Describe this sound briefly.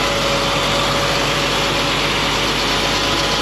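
Tow truck engine idling steadily.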